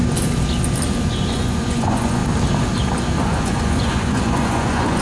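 Hoofbeats of a horse loping on the soft dirt footing of an indoor arena, a faint beat that repeats with each stride.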